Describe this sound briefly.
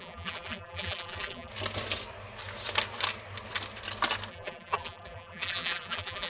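Paper wrappers of Lemona vitamin C powder sticks being peeled, torn open and crumpled by hand: a continuous run of irregular crinkles and crackles, over a faint steady low hum.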